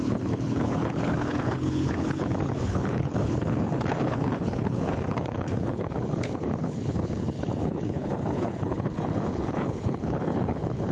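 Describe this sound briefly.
A motorcycle ridden along a road, heard from the rider's seat: heavy wind rushing over the microphone on top of the steady running of the engine.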